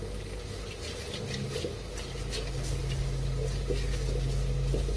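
Gloved hands squeezing and working mashed potato in a glass bowl: faint, irregular soft squelches and little scratchy glove rustles, over a low steady hum.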